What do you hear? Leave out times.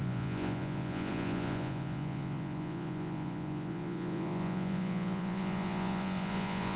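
Onboard sound of a Ma7da clubman race car's Mazda MX-5 four-cylinder engine at racing speed.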